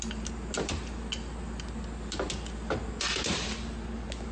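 A series of sharp, irregularly spaced metallic clicks, the loudest about three and a half seconds in: a torque wrench being run over the E4OD/4R100 transmission pump bolts to recheck that each is at torque.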